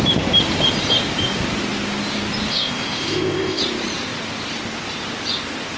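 Outdoor ambience under trees: short bird chirps now and then over a steady rush of wind and rustling leaves, with a faint low hum in the middle.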